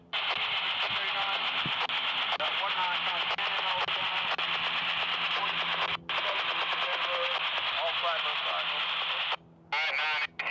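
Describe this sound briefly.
Railroad radio traffic over a scanner.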